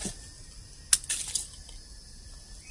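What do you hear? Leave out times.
Machete chopping into the stems of a young wild salak (snake fruit) palm.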